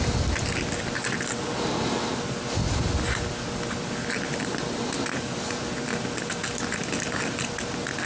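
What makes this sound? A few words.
deburring tool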